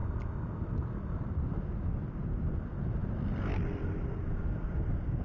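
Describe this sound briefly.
Motorcycle on the move, heard on board: steady engine and wind rumble.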